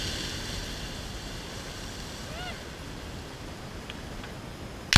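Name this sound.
explosion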